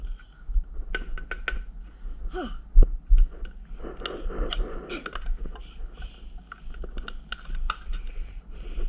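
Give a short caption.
Wheezy breathing close to the microphone.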